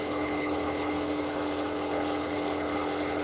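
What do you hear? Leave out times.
Compressed-air spray gun hissing steadily as it blows cleaning liquid through a car AC evaporator core.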